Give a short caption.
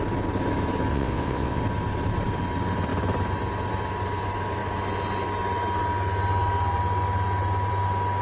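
Helicopter running in flight, heard from inside the cockpit: a steady low drone of the rotor with a thin, steady turbine whine above it.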